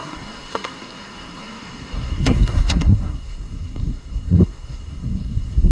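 Footsteps on a stony path, sharp clicks and scuffs of shoe on rock and gravel. From about two seconds in, wind buffets the microphone as a loud low rumble over the steps.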